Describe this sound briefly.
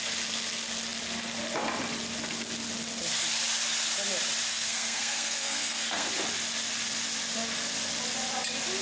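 Spices sizzling in hot ghee in a kadai.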